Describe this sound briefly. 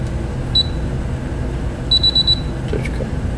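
Brother embroidery machine's control panel beeping as keys are pressed to enter a name.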